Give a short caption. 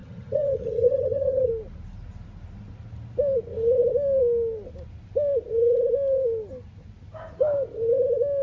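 Ringneck dove cooing.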